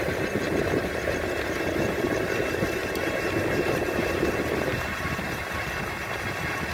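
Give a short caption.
A vehicle's motor running as it travels.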